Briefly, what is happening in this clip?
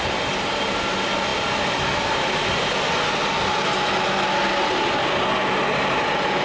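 Belgian SNCB intercity passenger train rolling slowly along a station platform.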